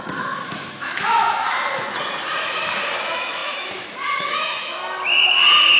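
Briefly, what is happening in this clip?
Indoor basketball game in a gym: a basketball being dribbled on the hardwood floor.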